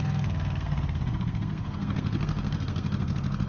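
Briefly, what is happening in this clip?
Mitsubishi compact diesel tractor engine running as the tractor is driven.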